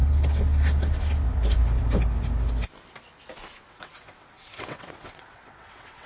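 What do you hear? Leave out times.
Hands pressing and rubbing a fiberglass patch onto a trailer wall: scraping and rustling handling noise over a steady low hum.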